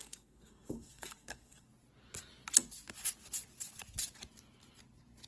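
Trading cards being slid out of an opened pack and flicked through by hand, a scattered series of soft card-on-card flicks and taps.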